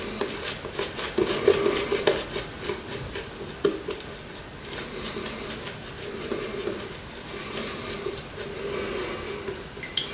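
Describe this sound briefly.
Shaving brush working Cella shaving-soap lather over the cheeks, chin and neck.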